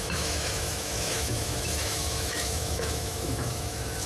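Wooden spatula scraping sticky boondi-and-sugar-syrup mixture out of a pan onto a steel plate, with a few sharp knocks of wood and pan rim on metal over a steady faint hiss.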